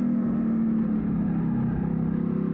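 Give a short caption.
Street Stock race car engine heard from inside the cockpit at racing speed, loud and continuous.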